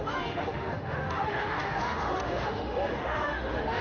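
Many children chattering and calling out over one another, high young voices blending into a crowd babble.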